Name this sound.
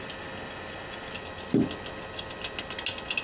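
metal parts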